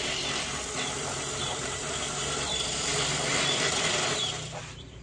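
Homemade electric coconut grater, its grater head spun by a small electric motor of about a quarter horsepower, shredding a coconut half pressed against it: a loud, steady grinding. The grinding stops about four and a half seconds in, leaving the motor's hum.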